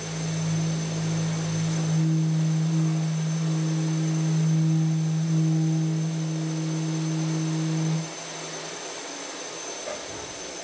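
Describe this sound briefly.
CNC milling of 42CrMo4 alloy steel with a 12 mm three-flute carbide end mill.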